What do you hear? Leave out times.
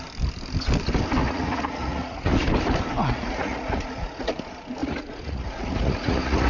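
Mountain bike rolling down a dirt trail: tyre noise on dirt with the bike rattling over bumps.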